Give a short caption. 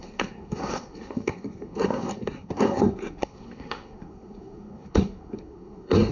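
A carving gouge cutting into hard wild cherry wood.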